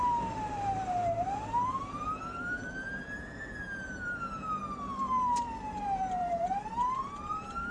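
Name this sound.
siren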